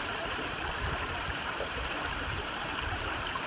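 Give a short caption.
Shallow water running steadily over stones in a small rock-lined stream, a constant babbling rush with an uneven low rumble underneath.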